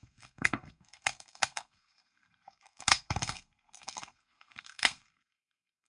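Close-miked cooked lobster shell being cracked and torn apart by hand, a run of short sharp crunches and cracks in small clusters, the loudest about two and a half and four and a half seconds in.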